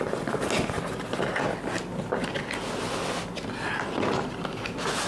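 Cardboard delivery box being handled and opened by hand: scattered rustles, scrapes and clicks, with one sharper knock about four seconds in.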